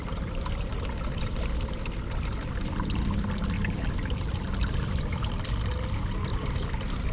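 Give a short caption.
Water running and pouring steadily.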